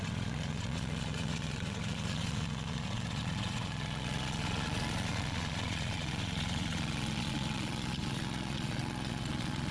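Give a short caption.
Walk-behind power trowel's small gasoline engine running steadily as its spinning blades finish the surface of setting concrete.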